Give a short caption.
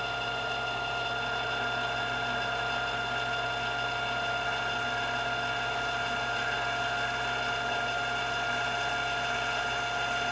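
A few sharp knocks.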